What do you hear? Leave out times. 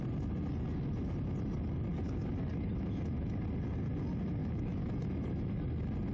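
Steady low rumble of an Airbus A319's jet engines and airflow, heard inside the passenger cabin from a window seat over the wing as the plane climbs out after takeoff.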